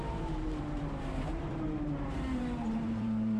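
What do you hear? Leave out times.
A race car's engine heard from inside the cockpit under hard driving on track.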